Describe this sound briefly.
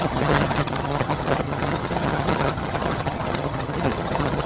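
Motorcycle riding on the road.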